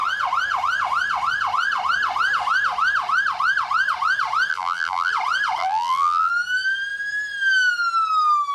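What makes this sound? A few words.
siren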